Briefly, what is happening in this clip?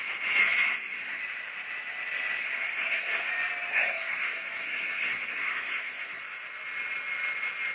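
Turbojet engines of a B-58 Hustler whining steadily over a hiss.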